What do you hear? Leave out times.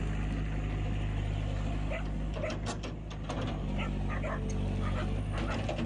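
Cat excavator's diesel engine running steadily.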